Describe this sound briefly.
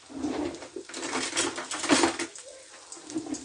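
Dough pastries frying in hot oil in a pan.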